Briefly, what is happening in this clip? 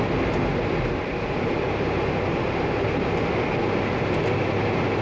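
Toyota LandCruiser 80 Series driving over soft beach sand, heard from inside the cabin: a steady low engine note under a continuous rumble of tyres and bodywork, with a few light rattles.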